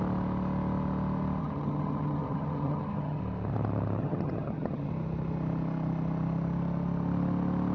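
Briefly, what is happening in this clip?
A 2018 KTM 790 Duke's parallel-twin engine through its stock exhaust, under way.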